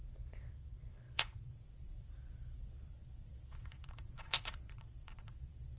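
Small hard plastic clicks and taps of LEGO pieces being handled and pressed together: one sharp click about a second in, then a quick run of clicks in the second half, the loudest near the middle of that run.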